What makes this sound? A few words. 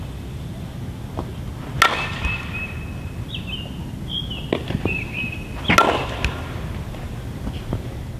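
softball bat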